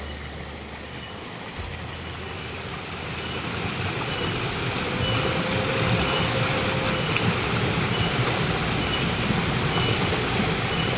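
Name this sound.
stream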